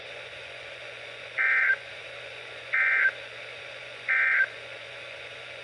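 Emergency Alert System end-of-message data tones (the EOM "NNNN" code) on NOAA Weather Radio, played through a Midland weather radio's speaker. Three short, identical buzzy bursts about 1.3 seconds apart signal the end of the alert message.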